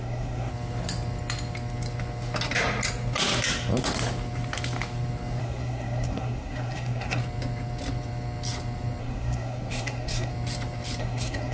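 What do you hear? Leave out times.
Hand tool clicking as a screw on a Can-Am X3 door shock bracket is tightened down.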